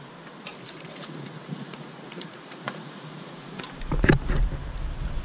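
Scattered light clicks and clinks of parts and tools being handled. About three and a half seconds in, a sudden loud knock followed by a low rumble that lasts to the end.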